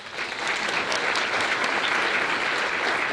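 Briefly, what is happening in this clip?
Audience applauding.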